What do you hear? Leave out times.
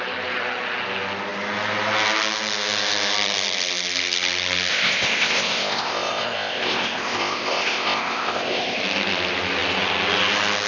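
J-GP3 class racing motorcycles running at high revs as packs of bikes race past, the engine pitch rising and falling with gear changes and passing.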